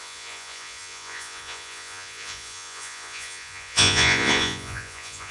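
Metal spoon scraping and clinking against a karahi while stirring tomato slices, with a few light clinks at first and then a sudden loud clatter about three and a half seconds in that lasts about a second.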